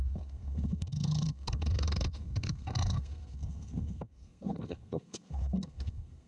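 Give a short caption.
Hand tools worked against the welds of a steel bracket.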